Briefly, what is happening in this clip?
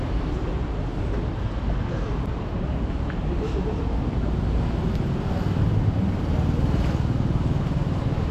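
City street traffic.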